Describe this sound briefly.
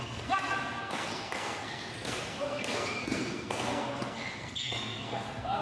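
Doubles badminton rally in a reverberant indoor hall: repeated sharp racket strikes on the shuttlecock and thuds of players' feet on the court.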